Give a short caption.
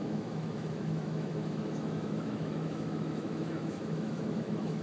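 Cabin sound of a JR Shikoku 2000 series diesel express train running along the line: continuous rolling noise with the steady hum and whine of the underfloor diesel engine and transmission.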